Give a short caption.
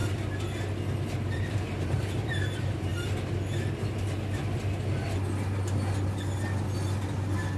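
Heavy machinery running steadily: a low, even drone with scattered short metallic squeaks and clicks over it.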